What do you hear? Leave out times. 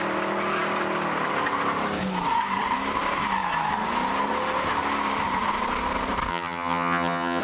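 Drift car heard from inside the cabin mid-drift.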